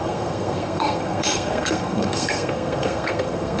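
Light clicks and knocks of the plastic parts of a Beaba Babycook food maker being handled as its bowl and steamer basket are taken out: a sharper click about a second in, another just after, then a few smaller taps.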